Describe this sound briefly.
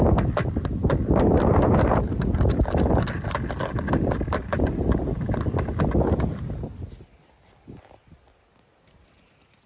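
Fingers tapping, scratching and clicking on a clear plastic compartment tackle box and on hard plastic fishing lures, recorded up close.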